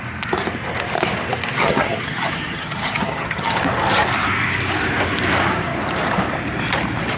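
Thick, cooling jaggery syrup being stirred and pushed around a shallow trough with a wooden scraper, with scattered knocks of the tool against the trough, the sharpest about half a second in. A steady low engine hum runs underneath.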